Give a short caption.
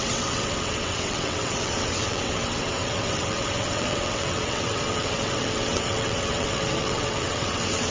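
Steady whirring hum of an electric gold melting furnace running hot.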